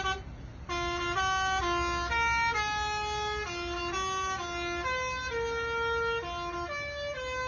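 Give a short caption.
A tune in a horn-like tone, its notes stepping up and down without a break, over a steady low drone and rumble.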